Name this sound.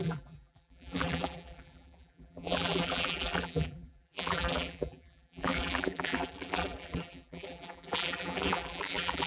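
plastic bottle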